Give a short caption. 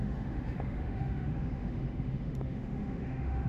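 Steady low rumble of engine and road noise heard inside a car's cabin in slow, stop-and-go city traffic.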